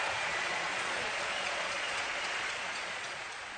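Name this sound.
audience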